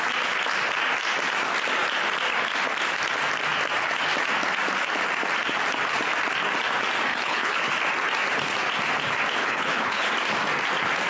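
An audience of seated people applauding steadily, sustained clapping in a large hall that starts suddenly and holds at an even level.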